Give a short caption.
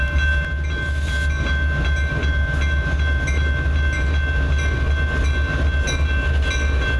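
A CSX freight train's diesel locomotives rumbling as they approach and pass close, while a bell rings in quick, steady strokes.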